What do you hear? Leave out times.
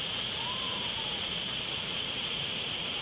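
Steady rush of water pouring over a small stone dam waterfall, an even hiss with no breaks.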